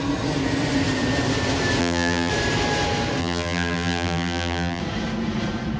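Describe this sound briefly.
A low, steady rumble of distant aircraft engines.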